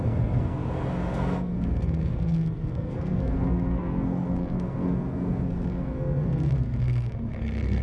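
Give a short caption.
Toyota GR Yaris's turbocharged 1.6-litre three-cylinder engine driven hard on track, heard from inside the cabin. The engine note climbs and falls with throttle and gear changes and briefly drops away several times, over steady road and tyre noise.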